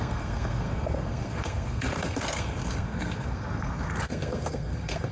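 Skateboards on concrete: wheels rolling with a low rumble, and several sharp clacks of boards hitting the ground, clustered about two seconds in.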